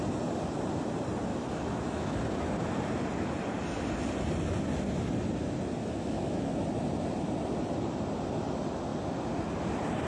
Soundscapes > Nature
The Sea on a Winter Night
Recorded on the 22nd November 2025 at Bowleaze Cove in Weymouth, Dorset. Captured with a Google Pixel phone.